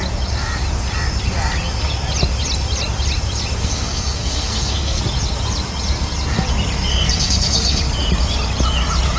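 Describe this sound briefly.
Rural outdoor ambience: small birds chirping in short, repeated high notes.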